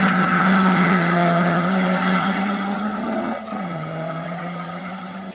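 Rally car engine held at high revs through a corner, with one steady loud note that drops a little in pitch a little over halfway through as the revs come down.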